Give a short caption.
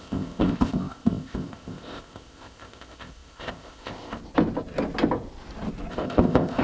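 Door window glass with glued-on metal brackets being worked down into a 1969 Mercury Cougar's door, knocking and scraping against the steel door shell in a string of irregular clunks and scrapes.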